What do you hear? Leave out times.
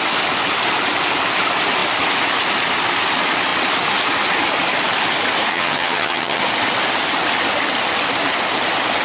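Mountain creek running over and between boulders, a steady rush of water.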